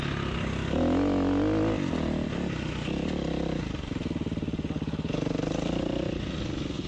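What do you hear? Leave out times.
Dirt bike engine running under way on a trail, its pitch rising and falling repeatedly as the throttle is worked.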